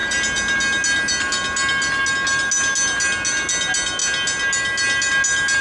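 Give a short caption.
Railroad grade crossing warning bell ringing with rapid, evenly spaced strikes over a steady ringing tone.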